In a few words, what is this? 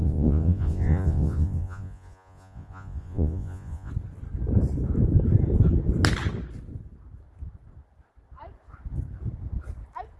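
gunshot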